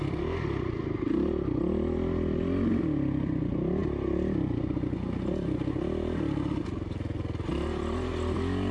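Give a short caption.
Dirt bike engine revving up and down over and over.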